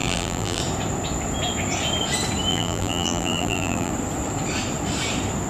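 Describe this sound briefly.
Outdoor insect and bird chorus: a steady high-pitched insect drone throughout.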